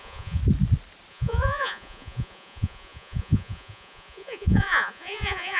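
Low, irregular gusts of wind buffeting the microphone. Over them come brief high, wavering voices: one short call about one and a half seconds in, and a longer run of them near the end.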